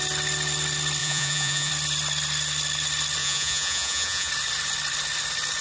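Electric hand mixer with a wire whisk beating egg whites and granulated sugar for meringue in a glass bowl: a steady high motor whine.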